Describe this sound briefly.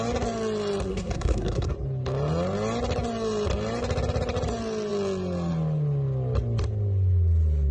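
Toyota 86's flat-four boxer engine with an aftermarket downpipe exhaust, parked and free-revving.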